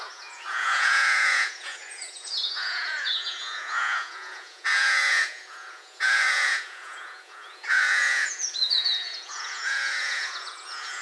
Mathry, UK - Mabws Bridge Rookery
Recorded at Mabws Bridge Caravan Park using a Zoom H4 & its built in microphones. Weather conditions were good, bright, clear with just a few patches of early morning mist. Recorded around the time the Rooks were waking & before they headed off to the surrounding fields for the day.